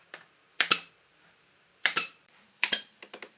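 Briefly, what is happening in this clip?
Hand-tool work on wood.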